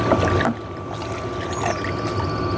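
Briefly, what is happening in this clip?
Liquid sloshing and splashing in a bucket as a gloved hand swishes an aluminium carburettor float bowl through a solution that darkens the bare metal, with a few sharp clicks.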